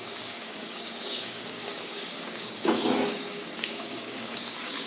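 Hot oil sizzling softly in a kadhai as fried manchurian balls are lifted out with a wire skimmer, with a few small clicks and one short louder sound about three seconds in.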